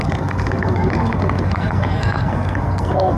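Footsteps on an artificial-turf pitch, a quick irregular patter of light ticks, with distant young voices calling near the end.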